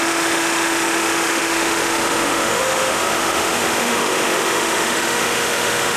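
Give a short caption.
Corded Makita jigsaw cutting a long pass through MDF with its motor running at steady speed.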